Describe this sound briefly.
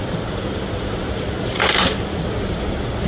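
Small metal hand tools clinking and clattering on a workbench.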